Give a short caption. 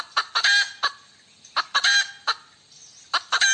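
Hen cackling.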